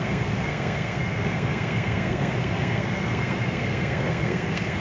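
Steady airliner cabin noise in flight: an even low rumble of engines and rushing air with a faint, steady high whine over it.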